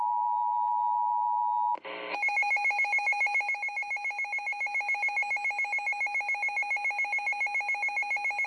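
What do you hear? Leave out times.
Emergency alert tones over broadcast radio.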